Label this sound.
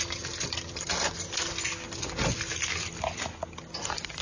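footsteps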